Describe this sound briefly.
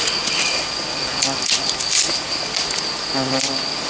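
A knife scraping and stripping a long wooden stick: a dozen or so sharp, irregular strokes. A steady high insect trill runs behind them.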